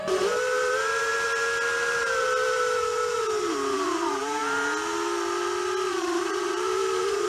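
Holybro Kopis Mini FPV quadcopter's motors and propellers whining in flight, several close tones sliding up and down together as the throttle changes, over a steady rush of prop wash and air.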